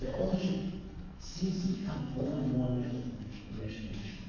LIMINAL ZONES WORKSHOP, CYPRUS, Nikosia, 5-7 Nov 2008, Florian Schneider at his lecture "imagunary property"